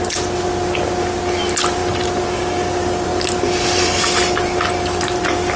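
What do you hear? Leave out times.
A person eating fettuccine alfredo up close: chewing and sucking in strands of pasta, with scattered wet mouth clicks and smacks. A steady low hum runs underneath.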